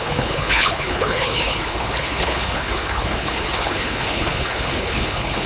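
Steady wash of small waves on a beach with low wind rumble on the microphone, and distant children's voices, with a brief high-pitched shout about a second in.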